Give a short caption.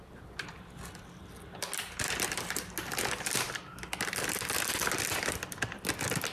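Plastic instant-noodle packet crinkling as it is handled and turned over: a few faint clicks.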